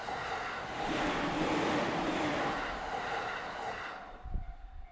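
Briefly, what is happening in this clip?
Japanese level-crossing warning bell ringing in a fast repeating ding throughout, while trains pass on the crossing.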